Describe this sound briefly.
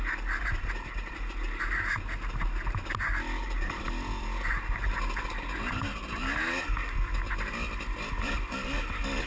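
Dirt bike engine revving up and down as the bike rides a rocky trail, with sharp knocks from the wheels and chassis hitting rocks, heard from a helmet-mounted camera.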